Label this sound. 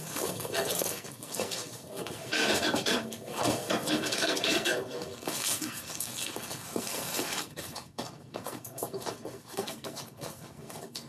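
metal gear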